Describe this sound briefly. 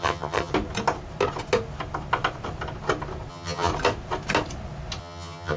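Irregular small clicks and ticks of a screw being worked out of the plastic case of an AT&T UNIX PC 3B1 by hand and screwdriver, coming in clusters with short pauses between.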